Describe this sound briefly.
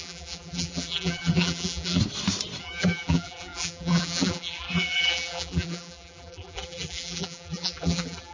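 Raw chicken being chopped with a cleaver on a wooden cutting board: irregular heavy chops, a few of them much louder than the rest.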